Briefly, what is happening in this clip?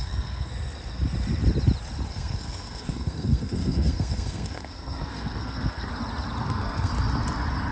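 Insects chirping steadily in a field.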